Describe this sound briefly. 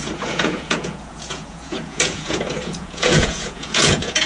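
Irregular clicks, knocks and rustling from hands working inside an open desktop computer tower: cable connectors and the metal case and drive cage being handled, with a few sharper clicks standing out.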